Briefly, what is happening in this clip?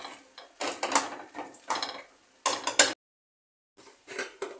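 A bean masher mashing cooked lentils in a stainless steel frying pan.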